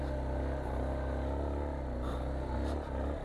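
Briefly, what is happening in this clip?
Big-trail motorcycle engine running while riding a rough dirt trail.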